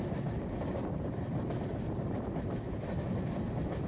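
Steady running noise of a moving express passenger train, the 16339 Mumbai–Nagercoil Express: an even rumble of wheels on rails and rolling coaches.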